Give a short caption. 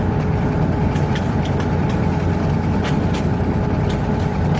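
Diesel engine of a narrow-gauge train running steadily under way, with a low hum and a constant whine, over scattered sharp clicks from the wheels on the track.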